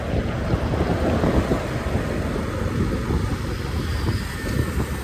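Wind buffeting the microphone on a moving Yamaha motorcycle at about 40 km/h, with the bike's engine and road noise underneath.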